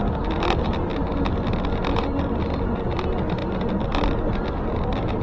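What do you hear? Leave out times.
Steady road and engine noise of a moving car, with many small knocks and rattles through it.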